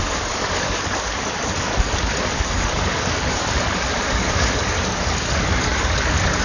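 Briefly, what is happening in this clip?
Heavy rain falling steadily on tree leaves and a wet street, with a low rumble underneath.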